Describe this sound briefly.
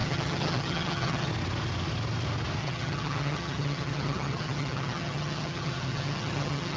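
Diesel engines of heavy self-loader trucks, loaded with excavators, running at low speed.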